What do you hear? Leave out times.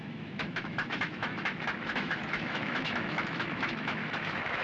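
A crowd applauding.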